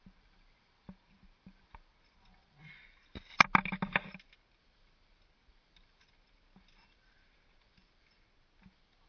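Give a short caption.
Handling noise of a climber moving up rock, heard through a helmet-mounted camera: hands, gear and helmet scraping and knocking against the rock, with scattered sharp clicks.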